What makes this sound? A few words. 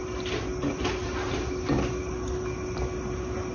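room tone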